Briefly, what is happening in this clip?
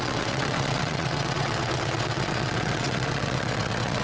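Diesel engine of a 1996 Ford 555D backhoe running steadily at idle.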